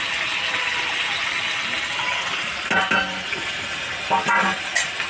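Curry sizzling steadily in a pan, with steel utensils clinking against it: one sharp ringing clank about two and a half seconds in, then two lighter clinks near the end.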